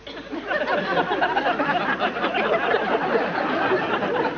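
A sitcom audience laughing, many voices at once, swelling up about a second in and carrying on without a break.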